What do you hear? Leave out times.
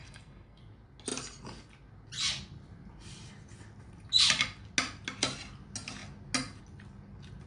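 Close-up eating sounds: chewing, lip smacks and mouth clicks of someone eating with her hands, scattered irregularly.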